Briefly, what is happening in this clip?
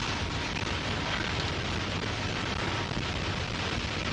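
Freight train rolling past: a loud, steady rumble of diesel locomotives and rail cars.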